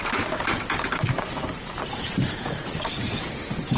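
Scattered clicks and knocks from a boat's floor storage hatch and lid being handled, several in quick succession in the first second and a few more later, over a faint hiss.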